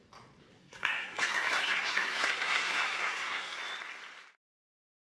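Audience applauding. It starts about half a second in and cuts off suddenly near the end.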